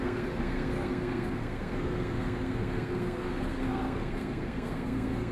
Pingtung Station, Taiwan - Walking in the station
From the station platform, Through the underground passage, Went outside the station